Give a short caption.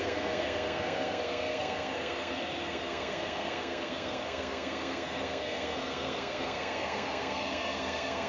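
FERM bench grinder running with a steady electric hum and whine while its wheel polishes a part held against it by a robot.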